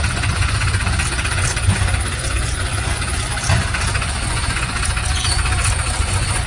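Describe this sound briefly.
Sonalika DI 740 tractor's diesel engine running steadily with a low rumble while it works the hydraulic tipper, raising a trailer full of soil and tipping the load out.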